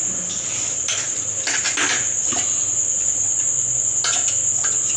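Crickets chirping steadily in the background. A metal spoon clinks and scrapes a few times against a small metal pot as boiled potatoes are mashed in it.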